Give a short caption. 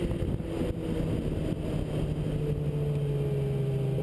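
Suzuki GSX-R600 sport bike's inline-four engine running at a steady cruise, its note rising and falling gently with the throttle, over heavy wind and road noise.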